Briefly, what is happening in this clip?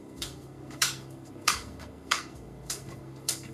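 A minced beef cutlet being slapped from palm to palm to pack it into shape.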